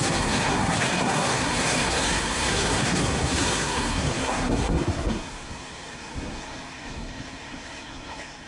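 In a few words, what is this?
train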